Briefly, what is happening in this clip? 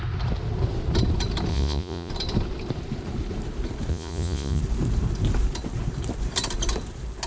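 Wind rumbling on the microphone of a camera on a horse-drawn training cart moving along a dirt track.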